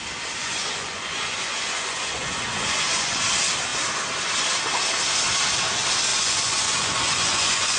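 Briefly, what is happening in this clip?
Narrow-gauge steam locomotives Palmerston, Welsh Pony and Prince, three small George England tank engines, moving slowly with a continuous steam hiss from open cylinder drain cocks.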